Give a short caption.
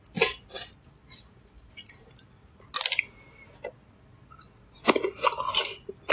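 Close-up mouth sounds of a person chewing food: irregular wet clicks and smacks.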